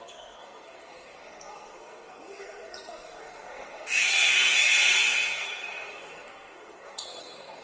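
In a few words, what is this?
game signal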